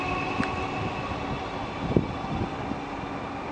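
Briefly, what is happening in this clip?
Electric multiple-unit train moving away, its whine of several steady tones fading gradually.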